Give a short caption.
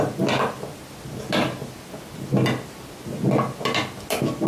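Hand-held can opener cutting around the tinplate lid of a glass jar.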